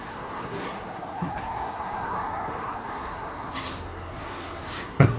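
A person climbing back through a hole in a wall: a steady rustle of movement and handling, with a single sharp knock against wood about four and a half seconds in.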